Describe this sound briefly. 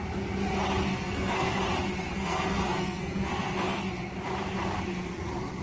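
A Sydney Trains double-deck electric train approaching and running along the platform: a rumble that grows steadily louder.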